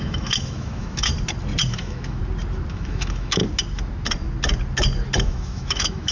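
Irregular metallic clinks and taps of hand tools against a pickup's front brake caliper and its mounting bolt as the bolt is worked loose: about a dozen sharp clinks, the loudest about three and a half seconds in.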